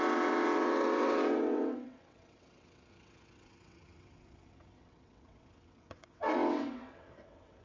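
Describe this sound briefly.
Vehicle-mounted multi-tone air horn sounding a chord.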